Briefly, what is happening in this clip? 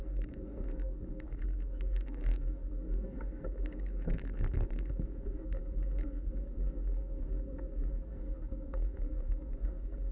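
Bicycle riding along a bumpy dirt trail, heard from a camera mounted on the bike: a steady rumble of tyres and wind with frequent knocks and rattles from the bumps.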